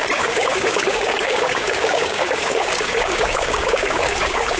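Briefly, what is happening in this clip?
Flowing stream, a steady rush and trickle of water with many small splashes and gurgles.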